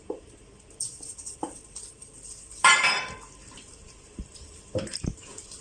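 Cooked fusilli being scraped off a plate with a silicone spatula into a steel pot of thick béchamel sauce and stirred in: soft wet stirring with scattered clicks and knocks of the spatula and plate against the pot, the loudest a scrape about two and a half seconds in.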